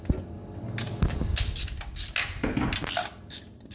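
Scattered clicks and clinks of metal hand tools being handled at the engine's spark plug wells, a spark plug socket on an extension and plug lead, with the sharpest knock about a second in.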